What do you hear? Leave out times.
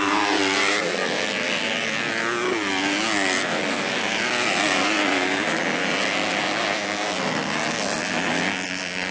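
Several motocross bike engines revving at once, overlapping, each rising and falling in pitch as the riders throttle up and back off.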